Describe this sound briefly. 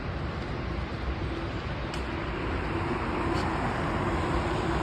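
Steady outdoor noise, mostly a low rumble of wind buffeting a phone microphone.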